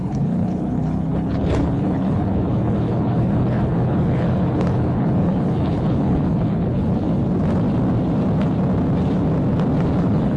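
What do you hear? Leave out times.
Police patrol car accelerating hard.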